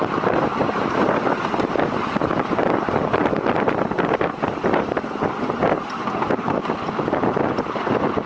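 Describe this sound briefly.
Miniature railway train running along its track, heard from a carriage behind the locomotive: a steady rumble and clatter of wheels on the rails, with wind on the microphone.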